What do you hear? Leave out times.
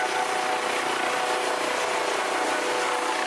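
Rescue helicopter lifting off and climbing away, its turbines and rotor running steadily at take-off power.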